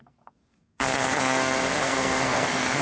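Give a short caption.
A handheld power cutting tool runs steadily as its blade cuts through a plastic truck grille.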